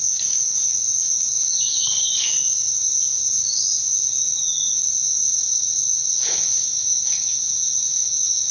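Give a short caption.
Steady high-pitched chirring of forest insects throughout.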